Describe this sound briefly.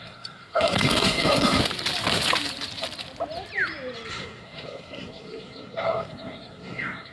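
Two fighting roosters flapping their wings hard as they leap at each other, in three loud bursts.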